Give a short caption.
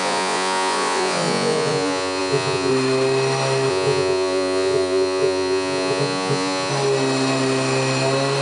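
Riccar Brilliance R30P upright vacuum cleaner running, with a steady motor whine, as it sweeps a hard floor.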